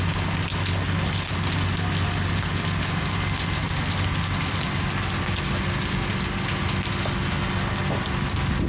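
A house burning fully involved: flames crackling with scattered sharp pops over a steady low mechanical hum. A louder, uneven rumbling rises near the end.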